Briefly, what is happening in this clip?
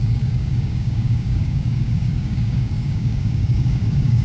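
Boeing 777 cabin noise heard at a window seat during the descent: a loud, steady low rumble of engines and airflow.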